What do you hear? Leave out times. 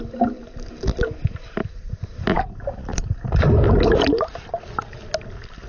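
Water sloshing and gurgling around a camera held at and just below the surface, heard muffled, with repeated splashing surges.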